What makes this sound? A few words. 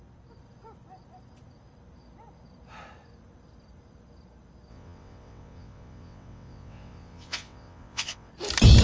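cricket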